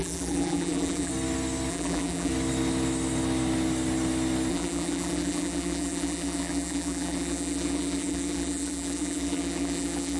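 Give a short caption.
Workshop air compressor running steadily with a loud motor hum, feeding the air line.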